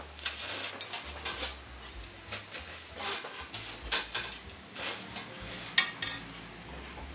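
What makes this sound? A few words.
metal parts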